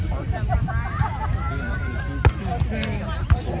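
A volleyball struck by a player's arms or hand, one sharp slap about two and a half seconds in, with a few fainter hits, over distant voices and chatter.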